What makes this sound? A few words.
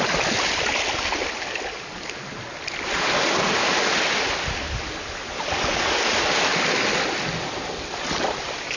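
ocean waves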